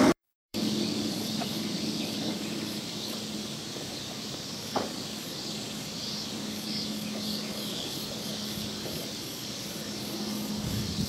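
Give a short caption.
Insects chirping in a fine, rapid trill over a faint low hum from a distant aircraft.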